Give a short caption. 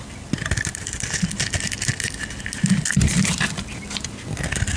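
A flat metal blade cutting and shaving into bars of soap, the soap cracking and crumbling off in flakes with dense, crisp crackles.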